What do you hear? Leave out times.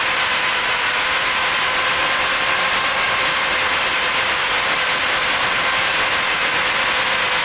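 HGLRC 1104 7500kv brushless motors spinning Gemfan 3018 propellers on a 3-inch FPV micro quadcopter in steady cruising flight, picked up close by the onboard camera: a steady whine in several pitches over a rushing hiss, wavering only slightly in pitch with the throttle.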